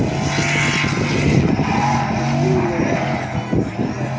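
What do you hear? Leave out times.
Drift cars' engines revving hard, their pitch swinging up and down again and again as the cars slide sideways through the corners with the rear tyres spinning.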